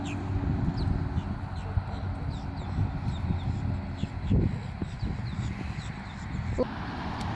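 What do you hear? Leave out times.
Low, steady engine hum of a vehicle.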